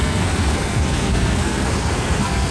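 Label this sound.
noise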